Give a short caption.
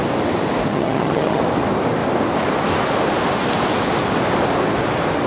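Baltic Sea surf washing onto the shore, a dense steady wash that swells and eases slowly, with some wind on the microphone.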